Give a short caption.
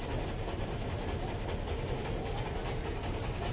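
A river boat's engine running steadily underway, a low, even drone with no break.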